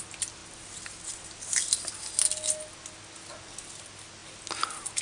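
Hands working partly frozen chicken gizzards in a stainless steel pot of water: faint, scattered splashes and squelches in small clusters, over a low steady hum.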